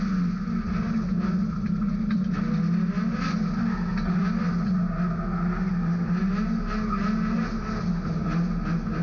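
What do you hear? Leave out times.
BMW E30 race car's M50B28 straight-six engine, heard from inside the cabin, revving up and down over and over as the car is driven hard.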